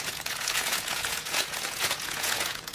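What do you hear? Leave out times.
Clear plastic packaging bag crinkling as hands work it open, a dense run of sharp crackles.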